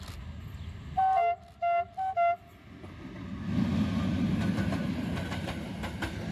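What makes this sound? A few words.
train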